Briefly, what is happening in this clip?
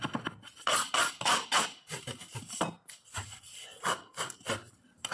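Metal scraper scraping flaking old paint off a smooth wall in short, irregular strokes, with metal tools clinking and knocking down onto a wooden counter.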